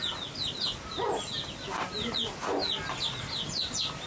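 Chickens peeping in a rapid run of short, high, falling notes, with a few lower clucks. A knife chops on a plastic cutting board in a few sharp knocks, the loudest about two seconds in.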